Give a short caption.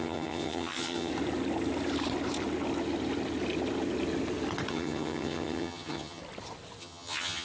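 A small boat motor running steadily.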